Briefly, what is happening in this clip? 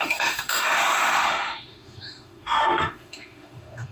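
Metal spoon and fork clinking and scraping against white ceramic plates and a serving bowl as stir-fried food is dished onto rice.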